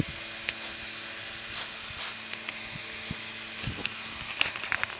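Pembroke Welsh corgi playing with a soft toy: scattered knocks and clicks, with a heavier low thump just after the start and a quick run of sharper clicks near the end.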